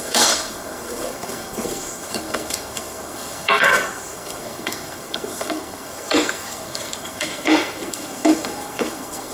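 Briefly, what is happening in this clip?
Irregular sharp clicks and knocks of hard plastic parts as the suction-motor housing of a Roomba automatic clean base is handled and pulled apart, with a few louder knocks spread through.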